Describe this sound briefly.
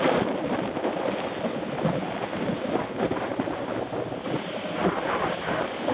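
Continuous rumbling, rattling noise of a bicycle ride: wind buffeting the microphone and road vibration shaking the camera as the bike rolls along.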